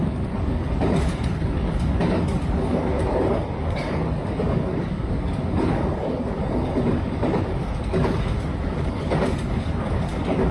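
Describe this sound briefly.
JR West 221 series electric train running along the track, heard from inside the leading car.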